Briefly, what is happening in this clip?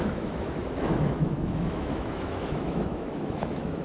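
Wind buffeting the microphone over the wash of sea waves, a steady rough noise throughout.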